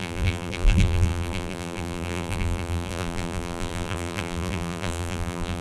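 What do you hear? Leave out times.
Crested porcupine chewing and gnawing on raw meat.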